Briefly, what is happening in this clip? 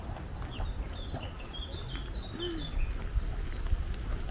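Several small birds chirping and singing in short, high notes among the trees, over a low steady rumble.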